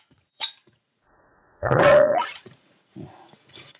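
A glass soda bottle clinks lightly twice, then about two seconds in comes a loud, short vocal outburst, followed by a quiet murmur near the end.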